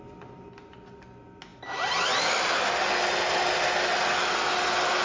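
Evolution R185CMS-Li 18-volt cordless sliding mitre saw switched on with a click about one and a half seconds in. Its motor and blade spin up with a quickly rising whine, then run steadily at full speed without cutting.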